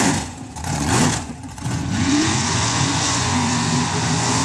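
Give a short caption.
Mud-bogging trucks' engines revving hard as they charge through a mud pit, the pitch climbing and dropping again and again. Several runs are cut together, so the engine sound breaks off abruptly and restarts a few times.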